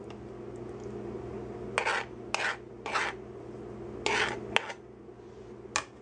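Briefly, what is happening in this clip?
Metal fork scraping and clicking against a plastic cutting board and plate while pushing sliced chicken onto a salad: a string of short, separate scrapes and taps over a faint steady hum.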